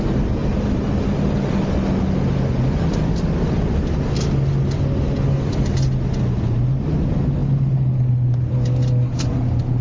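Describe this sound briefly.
Ford Focus RS engine heard from inside the cabin on track, pulling hard with its pitch repeatedly climbing and dropping through the gears over steady road and wind noise.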